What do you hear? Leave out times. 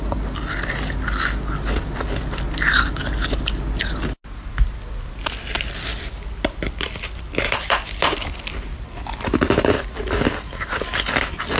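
Freezer frost being bitten and chewed close to the microphone: irregular crisp crunches, one after another.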